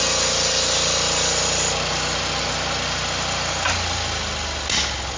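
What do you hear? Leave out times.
Portable bandsaw sawmill's gas engine idling steadily.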